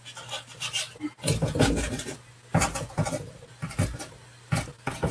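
Pastel being stroked across paper: short scratchy texturing strokes in several quick bursts, with brief pauses between.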